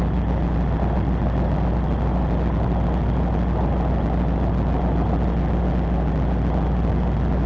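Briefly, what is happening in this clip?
Steady low drone of a large car ferry's engines and machinery heard on deck, with an even rushing noise over it.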